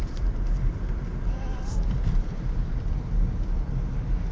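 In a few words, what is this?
baby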